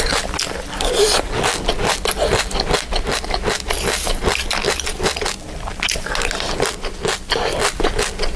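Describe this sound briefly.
A mouthful of crunchy mixed seeds with yogurt being chewed, a dense, continuous run of small crackling crunches.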